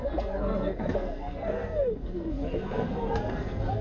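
Voices talking throughout: speech and chatter that the recogniser did not write down.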